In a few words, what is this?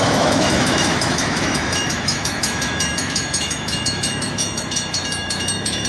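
freight train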